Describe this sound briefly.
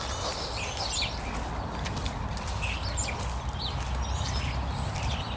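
Small birds chirping and calling here and there over a steady low outdoor rumble, with the footsteps of someone walking on a paved path.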